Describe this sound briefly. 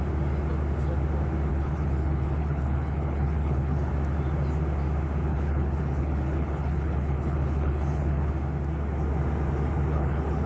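Steady in-flight cabin noise of a Boeing 737-400: an even roar from its CFM56 engines and the airflow, with a deep steady hum underneath.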